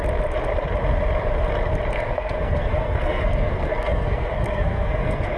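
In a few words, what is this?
wind noise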